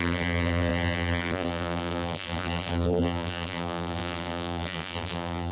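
Low transformer hum from the 2 kV microwave-oven-transformer supply, with a fading high whine, as it drives a CFL ballast whose capacitor has just blown. About one and a half seconds in, a click and the hum stops, and the current falls to zero. A few scattered sharp clicks follow.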